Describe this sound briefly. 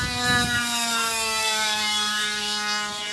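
Radio-controlled model airplane's motor and propeller whining overhead, its pitch sliding slowly lower as it fades away.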